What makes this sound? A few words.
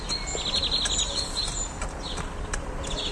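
chirping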